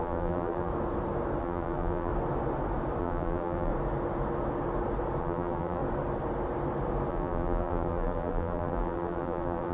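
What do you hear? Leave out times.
Steady road and engine noise of a car driving at an even pace, a low rumbling hum with a faint steady tone over it and no sudden events.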